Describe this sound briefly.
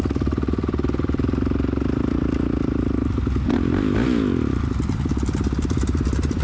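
A Honda CRF450R dirt bike's four-stroke single-cylinder engine runs steadily as it is ridden slowly over sand, heard close up from the bike.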